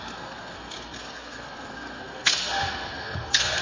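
Two sharp cracks of bamboo kendo shinai striking, about a second apart, the first about two and a half seconds in, each ringing on in the large hall.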